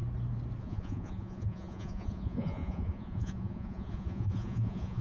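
A person eating: chewing and small mouth and food noises, with a few light clicks and rustles, over a steady low hum.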